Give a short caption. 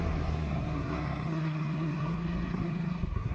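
Suzuki GSX-R150's single-cylinder engine easing off.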